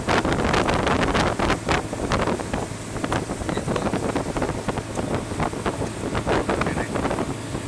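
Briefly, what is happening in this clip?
Speedboat running at speed over open sea: a steady low engine drone under heavy wind buffeting on the microphone and the rush of water along the hull.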